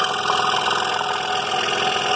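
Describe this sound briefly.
Scroll saw running steadily, its reciprocating blade cutting a thin wooden workpiece toward the point of a V-shaped pattern line.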